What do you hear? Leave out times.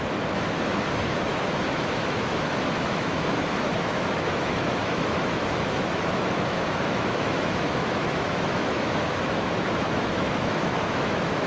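Steady rushing of fast-flowing water, a constant even roar that grows gradually a little louder.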